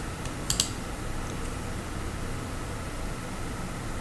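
A couple of soft, quick clicks a little under a second in, a computer mouse button being clicked, over faint room tone with a low hum.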